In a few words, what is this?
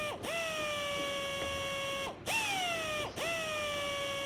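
electric motor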